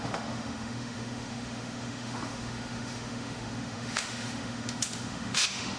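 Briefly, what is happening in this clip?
Hand work on a truck's wheel-well fasteners, with scattered clicks and taps as push pins and 7 mm bolts are fitted, over a steady low hum.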